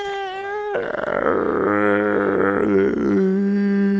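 A man's voice making long, drawn-out vocal sounds: a higher held note for about a second, then a lower note held steady for the last couple of seconds. It is a dumbfounded, mocking "daah" of bewilderment.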